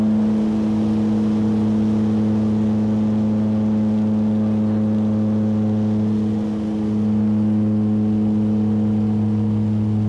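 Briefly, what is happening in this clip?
Turboprop airliner's engines and propellers at takeoff power during the takeoff roll, heard from inside the cabin: a loud, steady, low propeller drone that holds one pitch throughout.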